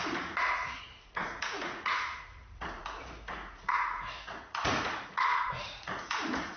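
Table tennis ball striking bats and table back and forth in a chopping rally, one bat faced with long-pimpled rubber: a quick string of sharp ticks, each with a short ring, broken by a pause of about a second near the middle.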